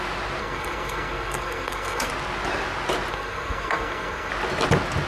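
Light plastic clicks and taps as the clip-on terminal caps are pressed into their slots on a Gen 2 Toyota Prius hybrid battery pack. There are about half a dozen separate clicks, the sharpest about three and a half and four and a half seconds in.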